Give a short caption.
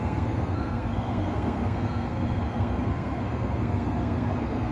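Steady low hum and rumble on a shinkansen station platform, with a shinkansen train standing at the far track and its equipment running; the level holds even throughout, with no train arriving or passing.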